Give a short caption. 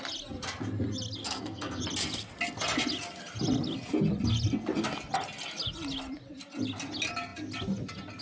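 Goats bleating.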